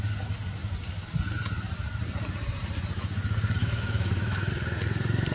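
An engine running steadily with a low rumble and a faint whine, growing a little louder in the second half, with a few faint clicks.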